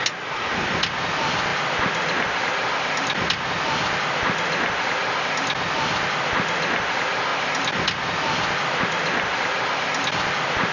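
Steady cockpit noise of a Boeing 737 taxiing on a wet surface just after landing, with a few faint scattered clicks.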